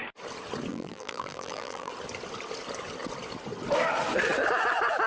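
Swimming-pool water splashing and running as a steady wash of noise, then loud excited voices from about four seconds in.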